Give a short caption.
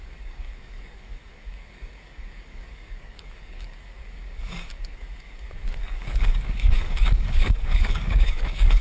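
Low wind and handling rumble on a body-worn camera's microphone.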